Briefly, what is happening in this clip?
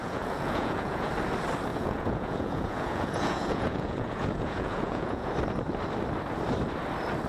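Loud steady rush of wind on the microphone of a moving camera, mixed with the engines and tyres of city traffic, including a truck.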